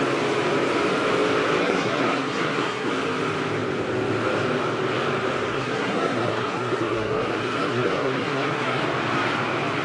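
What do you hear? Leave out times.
Dirt late model race cars' V8 engines running at racing speed around a dirt oval, a steady, loud engine noise with no let-up.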